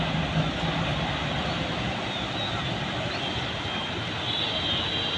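Steady outdoor background noise, a continuous rumble and hiss with no distinct events, with faint high thin tones near the start and again near the end.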